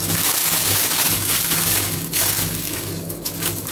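Rustling and handling noises, several short bursts in the first two and a half seconds, then quieter, over a faint steady low hum.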